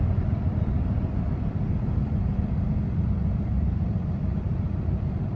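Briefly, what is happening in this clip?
Running sound inside the cabin of a large Isuzu U-LV city bus with a Fuji Heavy Industries 7E body while it drives: the diesel engine and road noise make a low, steady drone.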